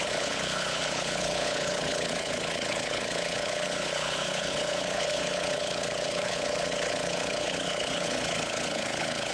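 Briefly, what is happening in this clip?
A walk-behind trencher's small gasoline engine running steadily under load while its cutting wheel digs a trench through lawn soil, the engine note wavering slightly as the load changes.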